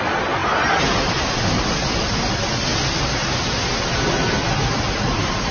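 Steady, even hiss-like machinery noise of an automated car body shop, with faint thin whines near the end.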